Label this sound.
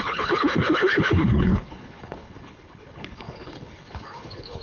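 horse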